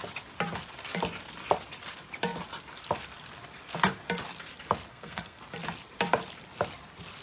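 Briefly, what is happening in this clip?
A wooden spatula stirring and folding cooked elbow macaroni into tomato sauce in a large nonstick pot.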